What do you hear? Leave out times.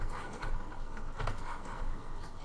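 Scattered clicks and taps of a computer keyboard and mouse, a few at a time.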